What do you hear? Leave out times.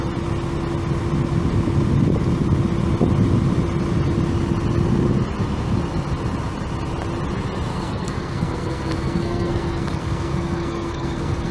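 Caterpillar C7 7.2 L inline-six turbo diesel of a Chevrolet C8500 bucket truck idling, with a steady hum over the engine note.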